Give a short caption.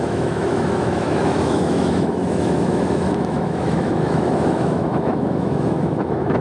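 Motorcycle running at a steady cruising speed on the road, its engine hum steady under wind rushing over the microphone.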